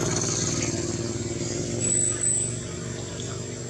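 A motor vehicle engine hums steadily, briefly louder about two seconds in and then dropping away.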